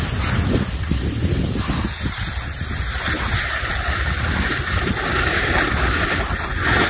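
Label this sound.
wind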